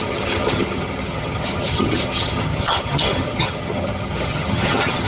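Rustling and handling noises of a person moving about and handling gear, with two sharp clicks close together about three seconds in.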